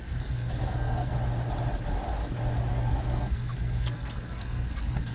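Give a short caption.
Shop machinery running with a steady, loud low hum.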